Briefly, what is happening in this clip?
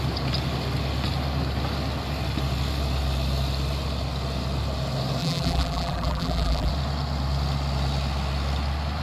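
Crawler tractor engine running steadily under load while the tractor drags a heavy tiller through dry soil, with a deep, even engine note.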